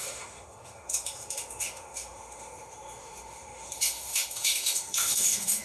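A run of sharp crackling clicks and rustles, sparse at first and thickening into a dense burst in the last two seconds, over a faint low hum.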